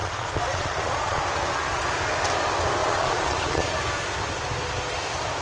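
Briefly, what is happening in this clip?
Steady running noise of a moving vehicle: a low engine rumble under road and wind noise.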